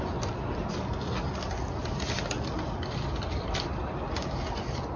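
Handling of sealing tape being pressed along a steel shed's gable edge: scattered faint light clicks over a low steady background rumble.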